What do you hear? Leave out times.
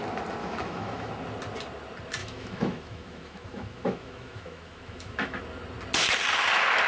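Sharp cracks of .22 rimfire rifle shots: a few faint ones.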